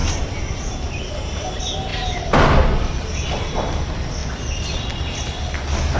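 One sudden thump about two and a half seconds in, fading over about half a second, over faint outdoor background with scattered bird chirps.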